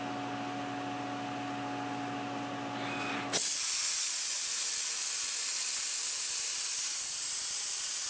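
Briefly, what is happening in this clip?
Plasma cutter torch on a CNC table: a steady hum.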